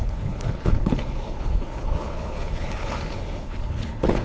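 Adapt HyperSkate GTO inline skate wheels rolling over asphalt: a steady low rumble with wind on the microphone. A couple of sharp clicks come about half a second in, and a louder knock near the end.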